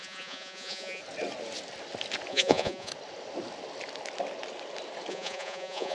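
River current moving and lapping around a drift boat, with scattered small clicks and one sharper knock about two and a half seconds in.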